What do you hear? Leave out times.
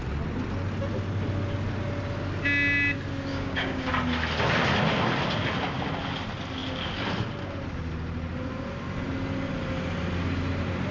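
Cat 385C LME hydraulic excavator's diesel engine running under working load, its pitch rising and dipping.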